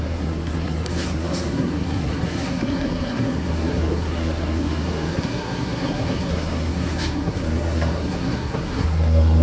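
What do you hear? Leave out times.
Cummins ISC diesel engine of a 1999 Nova Bus RTS transit bus, heard from the rear seats, running with a steady low rumble.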